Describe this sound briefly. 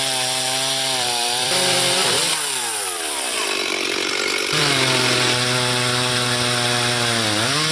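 Stihl chainsaw cutting through the trunk of a felled Norway pine, its engine pitch dropping and rising again over and over as the saw works through the cuts.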